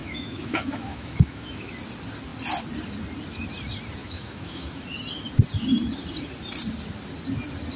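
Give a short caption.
Small birds chirping and singing.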